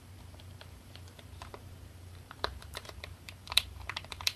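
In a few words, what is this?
foil packet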